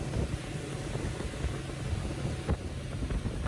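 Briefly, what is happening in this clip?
Wind rushing over the microphone on an open boat, over a low steady hum from the boat's motor.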